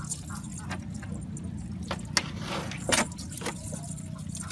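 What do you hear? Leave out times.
Fishing net and a large fish being handled against the hull of a small boat: a few sharp knocks and clicks, over a steady low hum.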